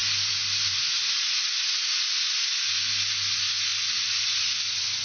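Loud, steady hiss of escaping steam that cuts off suddenly near the end.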